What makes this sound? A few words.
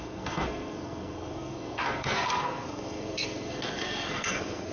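sheet metal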